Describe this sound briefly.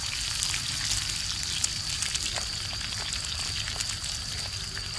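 Meat sizzling and spitting fat in a grill pan over a portable gas burner: a steady hiss with fine, irregular crackles. A steady low rumble and a thin high tone run underneath.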